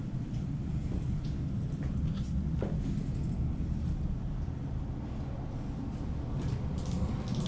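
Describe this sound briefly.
High-speed tower lift car travelling down its shaft: a steady low rumble with rushing air, and scattered light clicks and knocks from the car.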